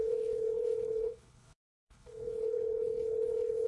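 Telephone ringback tone heard through a smartphone's speaker: a steady two-second tone that sounds twice with a short break between, meaning an outgoing call is ringing on the other end, not yet answered.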